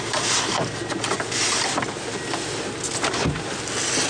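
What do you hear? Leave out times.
Scattered clicks and knocks of a car's plastic interior trim being handled: a sun visor and its vanity mirror cover flipped, a roof grab handle pulled down.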